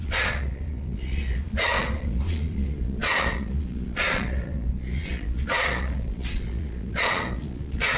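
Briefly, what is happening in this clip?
A woman's sharp, forceful breaths during kettlebell snatches and swings.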